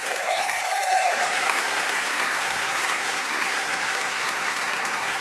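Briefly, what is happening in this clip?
Audience applauding.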